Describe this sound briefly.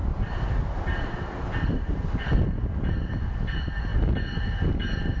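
New Jersey Transit MultiLevel double-deck commuter train passing on the near tracks: a steady low rumble of wheels on rail, with several steady high-pitched tones over it through most of the pass and a string of regular clicks as the cars roll over the rail joints.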